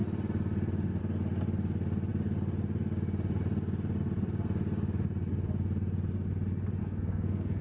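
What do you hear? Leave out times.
Small petrol engine of an Autopia ride car running steadily with a low drone.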